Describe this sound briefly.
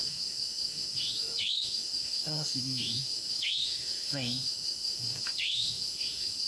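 Night insects, crickets, trilling steadily in a high, even chorus.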